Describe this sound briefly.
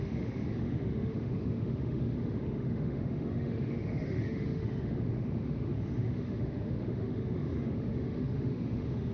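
Steady low rumble inside a twin-jet airliner's cabin, the turbofan engines and airflow heard from a window seat beside the wing, as the aircraft comes in on its approach.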